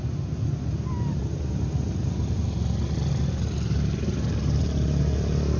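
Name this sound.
engine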